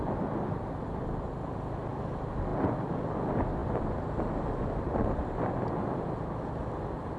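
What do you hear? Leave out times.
Steady engine and road noise from a vehicle driving along a road.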